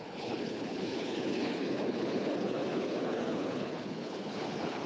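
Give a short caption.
Ocean surf breaking and washing up the beach in a steady rush of foam, with wind blowing on the microphone.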